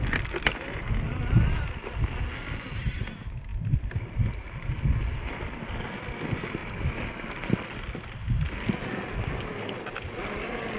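RC rock crawler driving slowly over loose dirt and rocks: its small electric motor and gears running with tyres crunching and scrabbling, and wind buffeting the microphone in uneven low gusts.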